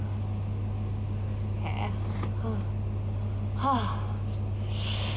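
Steady outdoor background of crickets chirring evenly over a constant low hum. A brief vocal sound falling in pitch comes near four seconds, and a short hiss about a second later.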